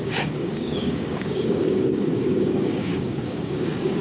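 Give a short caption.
Steady, high-pitched insect chorus of crickets, with a few short chirps and scattered soft clicks.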